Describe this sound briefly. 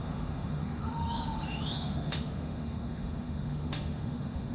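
Oriental magpie-robin giving a short burst of call notes.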